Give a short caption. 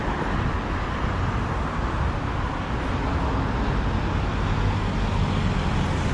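City street traffic: cars and a bus driving past.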